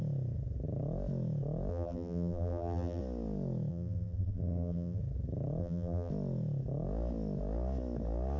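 2020 Kawasaki Ninja 650's parallel-twin engine, breathing through an aftermarket full exhaust system with a carbon tip, being free-revved over and over: the pitch climbs and falls back with each blip of the throttle. The sound cuts off suddenly near the end.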